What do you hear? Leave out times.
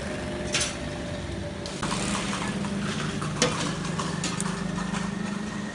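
A motor vehicle's engine running steadily in street traffic, with a few sharp metal clinks of a steel ladle against a large cooking pot.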